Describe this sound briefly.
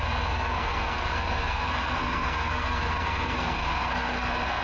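Handheld electric heat gun running steadily, its fan blowing hot air with an even whir and low hum, as it shrinks solder-seal heat-shrink connectors over spliced motorcycle headlight wires.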